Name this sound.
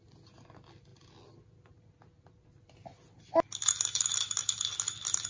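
tin can contents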